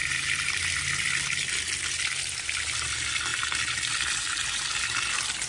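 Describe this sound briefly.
Cold water from a garden hose splashing steadily into the wash tub of a portable twin-tub washing machine, filling it over a load of clothes.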